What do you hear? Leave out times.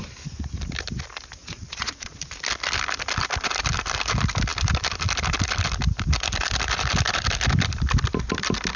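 Foil-lined flour packet crinkling and rustling in the hands as frying flour is shaken out of it into an aluminium bowl.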